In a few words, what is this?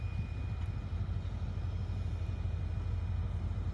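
freight train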